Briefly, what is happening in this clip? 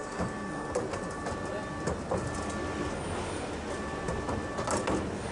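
Automatic CNC tube bending machine running through a bend cycle: a steady motor whine and hum as the bending head swings, with several sharp clacks from its clamps and dies.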